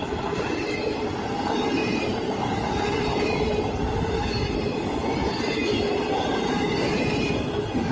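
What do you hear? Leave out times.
CSX intermodal freight train's container and trailer cars rolling past: a steady rumble and clatter of steel wheels on rail, with high squealing from the wheels.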